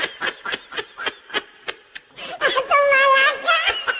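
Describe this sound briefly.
High-pitched laughter: a rapid string of short giggles.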